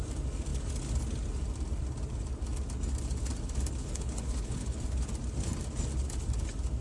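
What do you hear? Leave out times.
Car driving along a paved street, heard from inside the cabin: a steady low rumble of engine and tyres, with a few faint clicks and rattles.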